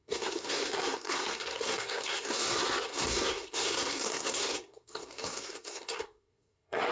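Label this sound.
LEGO bricks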